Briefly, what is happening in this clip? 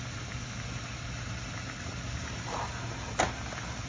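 Fish curry simmering in a pot, its thick gravy bubbling steadily over a low, even hum.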